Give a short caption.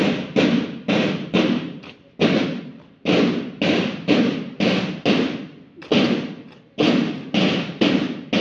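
School drum corps snare drums beating a marching cadence.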